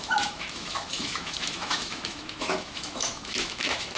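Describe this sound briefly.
Irish soft-coated wheaten terrier puppies whimpering and yipping in a few short, high calls as they crowd their standing mother to suckle, among many short clicks and scuffs.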